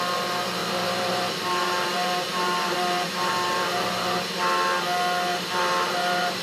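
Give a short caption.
Desktop CNC router (3018 Pro Max) engraving a 2 mm acrylic plate with a 30-degree V-bit under water: the spindle motor runs steadily with a constant whine.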